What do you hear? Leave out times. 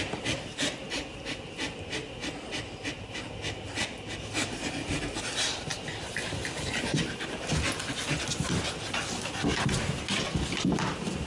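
Two Keeshonds play-fighting on a tile floor.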